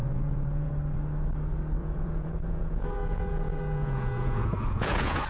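Car driving noise with a steady low drone, then a car horn held for about a second and a half from about three seconds in. Near the end comes a short, loud burst of noise, cut off abruptly.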